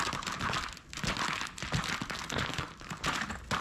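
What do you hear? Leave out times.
Footsteps crunching over ice-crusted snow and ice-coated twigs: a run of irregular crunches, cracks and small knocks.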